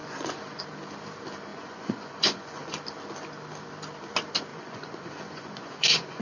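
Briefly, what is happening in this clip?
Close-up eating sounds of two people eating rice with their hands: scattered, irregular sharp clicks and smacks of chewing and fingers working food.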